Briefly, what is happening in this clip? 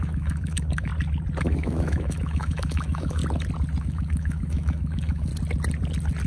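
Shallow muddy water trickling and running along a ditch.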